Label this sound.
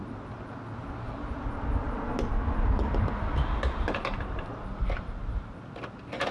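car mirror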